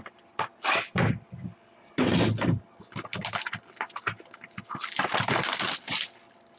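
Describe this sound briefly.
A cardboard Topps Inception card box being handled, opened and its cards pulled out: a string of taps, clicks and scraping rustles of cardboard and card stock.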